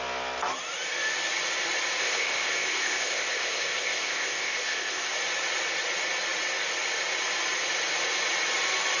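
Takagi T-K3 tankless gas water heater: a brief buzz and a sharp click about half a second in, then a steady rushing hiss with a whine that rises and then holds steady.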